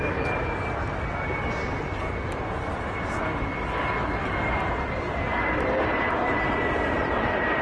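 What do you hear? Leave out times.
Aircraft engine noise.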